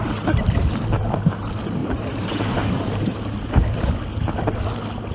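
Wind buffeting the microphone over water splashing and rushing around a surfski being paddled on open sea.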